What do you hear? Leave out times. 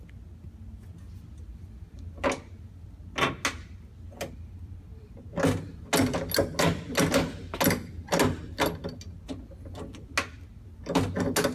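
Brass handle of an old Mitsubishi Electric tram master controller being swung through its notches, giving sharp mechanical clicks.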